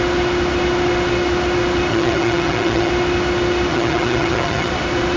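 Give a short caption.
Electric-locomotive running sound from the Märklin model's mfx+ sound decoder, imitating a BR 185.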